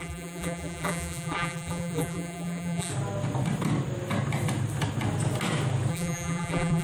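Scattered small clicks and ticks of a screwdriver working the terminal screw of an earth bar, fastening the earth wire. The clicks are irregular, with the sharpest about two-thirds of the way through.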